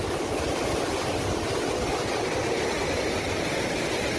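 Floodwater from an overflowing village tank rushing over its surplus weir and rocks: a steady, even rush of water.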